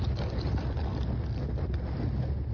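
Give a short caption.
Handling noise on a phone's microphone: muffled rubbing and a steady low rumble, with a few faint clicks.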